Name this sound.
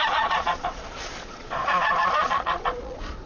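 goose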